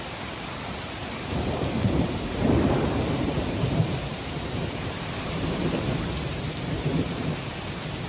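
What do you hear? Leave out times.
Heavy thunderstorm rain pouring steadily, with thunder rumbling several times.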